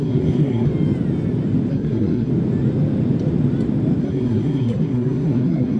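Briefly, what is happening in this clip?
Steady engine and airflow noise inside a Boeing 777's passenger cabin in flight, an even low rumble that does not change.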